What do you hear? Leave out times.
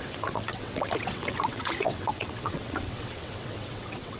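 Small waves lapping and slapping against the hull of a small open boat, quiet.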